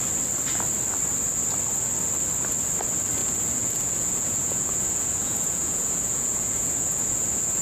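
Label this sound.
insects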